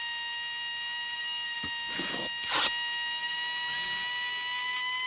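A steady high whistling tone, held at one pitch for about five and a half seconds and stopping near the end, with a few brief squeaky rubbing sounds about one and a half to two and a half seconds in.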